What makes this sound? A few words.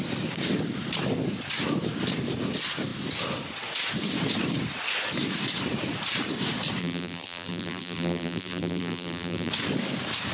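wind noise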